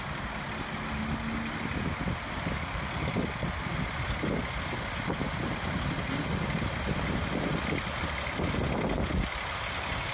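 Fire engine's diesel engine idling with a steady rumble, with a short louder burst of low rumbling about eight and a half seconds in.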